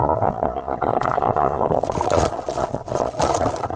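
Camera handling noise: continuous rubbing and scraping against the microphone as the camera is moved and set back down. There are sharper scrapes about two seconds in and again about three and a half seconds in.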